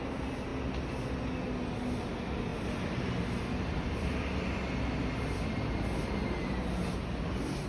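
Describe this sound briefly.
City street traffic: buses and cars running along the avenue, a steady low engine drone.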